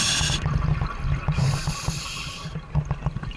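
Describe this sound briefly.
Scuba regulator breathing underwater: short hissing inhales through the demand valve alternate with longer bubbling exhales, several breaths in a slow, even cycle.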